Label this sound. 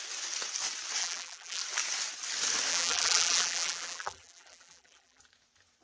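cardboard box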